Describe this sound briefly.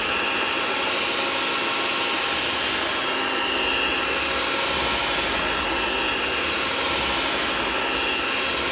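Cuisinart electric hand mixer running at a steady speed, its beaters churning thick cake batter in a bowl.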